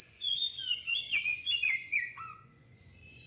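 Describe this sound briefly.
Oriental magpie-robin (kacer) singing.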